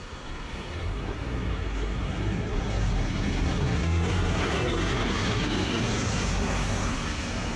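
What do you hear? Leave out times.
A single-decker bus passes close by on a wet road.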